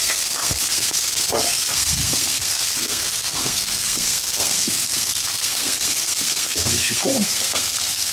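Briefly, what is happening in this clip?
Turbot fillet, langoustine tails and sage leaves frying in a pan, with a steady sizzle.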